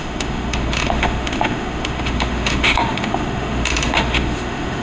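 Small plastic clicks and taps as a motorcycle turn signal's plastic lens is worked loose from its housing by hand. There is a sharper click about three seconds in and a quick run of clicks a second later.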